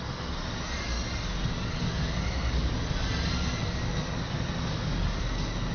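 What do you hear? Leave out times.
A 2S 65mm tiny whoop FPV drone's motors and propellers whining.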